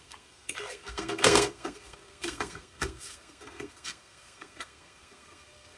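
The cover of a Supermicro SuperServer mini-tower case being lowered and fitted onto the chassis: a run of knocks, scrapes and clicks over about four seconds, the loudest just before one and a half seconds in. Then only the server's fans keep up a faint steady hum.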